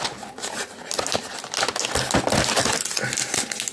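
Cardboard advent calendar door opened and a plastic-wrapped Panini Premier League trading card pack pulled out and handled, crinkling and crackling in short irregular bursts.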